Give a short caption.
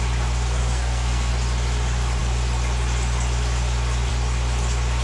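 Aquarium air pump humming steadily, with a constant hiss of bubbling water from the newly connected air stone.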